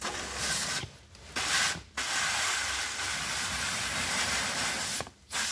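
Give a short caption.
High-pressure spray gun jetting water into a plastic bottle: a hiss in repeated bursts.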